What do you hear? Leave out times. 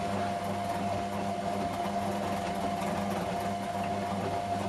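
Samsung Eco Bubble and Whirlpool front-loading washing machines running a fast wash, the drum motors giving a steady hum.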